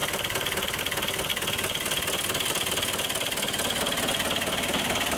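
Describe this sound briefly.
Fordson Power Major tractor's four-cylinder diesel engine idling steadily, heard close up, with a fast even firing beat.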